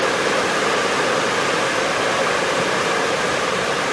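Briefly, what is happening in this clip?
A steady, fairly loud hiss-like background noise fills the indoor net hall.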